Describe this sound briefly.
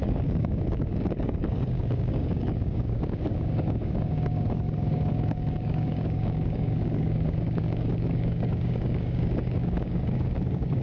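Indian V-twin motorcycle engine running steadily at cruising speed, with wind rushing over the microphone.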